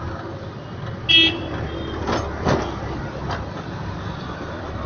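Auto-rickshaw engine running steadily in city traffic, heard from inside the rickshaw. A vehicle horn toots once, briefly, about one and a half seconds in, and a couple of short clattering knocks follow about a second later.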